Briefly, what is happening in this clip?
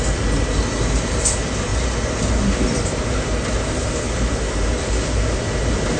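Steady rumble of a passenger train running at speed, heard from inside the coach: wheel and track noise with a faint tick or two.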